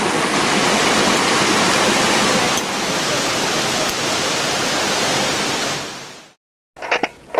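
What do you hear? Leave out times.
Steady rush of falling water.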